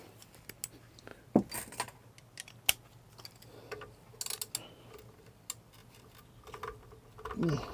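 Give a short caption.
Ratchet wrench with a short extension clicking and metal tools clinking against the engine block and brackets in scattered, irregular strokes, as bolts are worked loose on a Mercruiser 5.0 engine. A few of the clinks ring briefly.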